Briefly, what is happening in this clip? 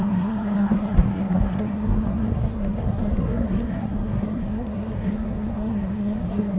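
Bicycle rolling along a paved sidewalk.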